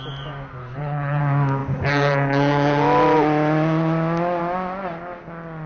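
Rally car engine at high revs, growing louder as it approaches, loudest about two and a half seconds in, then fading as it passes and moves away. A short burst of noise comes just after two seconds.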